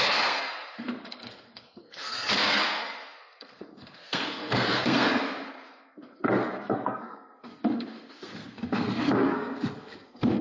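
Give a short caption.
Cordless brad nailer driving 3/4-inch fine nails into a glued stair riser.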